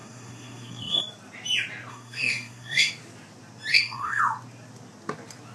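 Hand-reared African grey parrot chick making a string of about six short whistled calls, most sliding down in pitch, the last one lower and arching up then down. These are the calls of a young bird seeking attention after hand-feeding.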